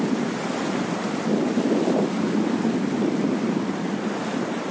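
Steady rush of a fast-flowing river, mixed with wind buffeting the phone's microphone.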